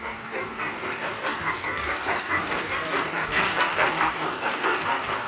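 Model steam train running past close by, a rapid rhythmic clicking of about four beats a second that grows louder as it nears.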